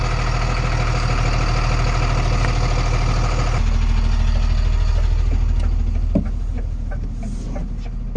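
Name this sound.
truck engine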